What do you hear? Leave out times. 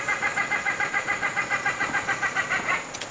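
A bird calling.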